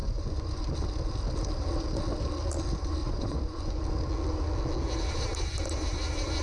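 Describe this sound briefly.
Wind buffeting the microphone of a bicycle-mounted action camera at riding speed: a loud, steady low rumble, mixed with tyre and road noise.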